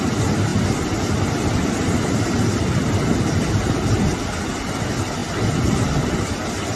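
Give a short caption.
Small waterfall pouring over a rock ledge into a shallow pool.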